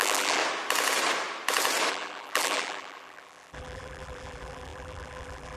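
Four loud gunshots about a second apart, each followed by a long echoing decay. About three and a half seconds in they give way to the steady low rumble and whine of a tracked armoured vehicle's engine running.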